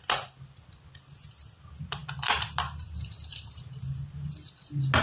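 Clear plastic wrap crinkling as a ball of raw sour pork sausage is wrapped and twisted shut by hand, with a few sharp crackles: about half a second in, twice around two and a half seconds in, and again near the end, over a faint low hum.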